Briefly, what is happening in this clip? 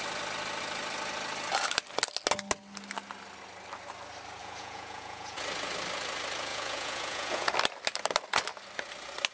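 Hard plastic toys cracking and snapping one after another as a car tyre rolls over and crushes them, with the car's engine running at a crawl between the crushes.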